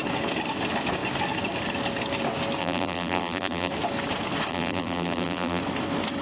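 Excavator-mounted hydraulic drum cutter grinding into rock: a loud, dense rattle of chipping and crunching stone, with a steady whine underneath.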